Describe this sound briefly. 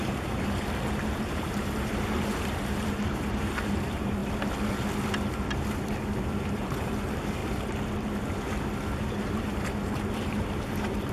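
Steady low drone of ship engines in a harbour channel, over the rush of wind and water washing against the breakwater's concrete tetrapods.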